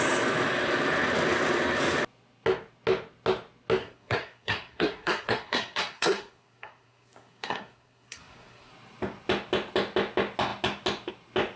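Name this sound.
hammer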